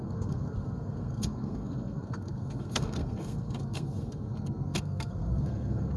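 Car driving, heard from inside the cabin: steady low road and engine rumble with a few light clicks in the middle. The low engine hum grows louder about five and a half seconds in.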